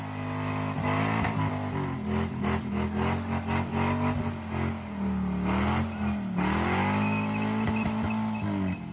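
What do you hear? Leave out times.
Holden VY Commodore SV8's V8 engine revving hard during a burnout, its tyres spinning and skidding on the pad.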